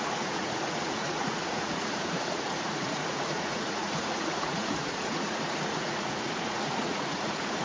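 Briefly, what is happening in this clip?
Small rocky stream rushing steadily over stones and a little cascade, its flow swollen after rain.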